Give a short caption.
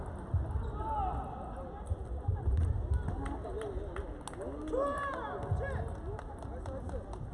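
Busy table tennis hall: background voices calling out, with scattered sharp clicks of celluloid balls striking tables and paddles at the surrounding tables.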